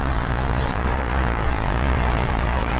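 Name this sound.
ambience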